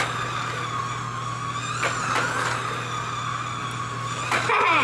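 Electric slot cars running around a plastic track, their small motors giving a steady, wavering whine, with a few sharp clicks. A brief high voice-like sound near the end is the loudest moment.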